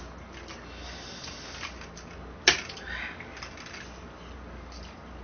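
Chopsticks and tableware clicking against plates while eating, with one sharp clack about two and a half seconds in, over a steady low hum.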